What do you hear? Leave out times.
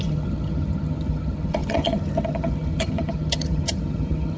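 Handling clicks from a dropper-capped ink bottle being opened.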